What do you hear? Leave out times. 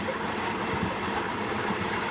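A State Railway of Thailand train running steadily along the track: a continuous rumble of wheels on rail with a steady hum and light, frequent clicks from the rail joints.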